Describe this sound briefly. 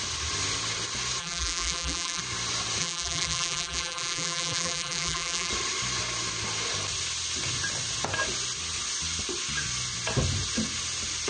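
Chopped onion and tomato sizzling steadily as they fry in an aluminium pressure cooker, stirred with a wooden spatula.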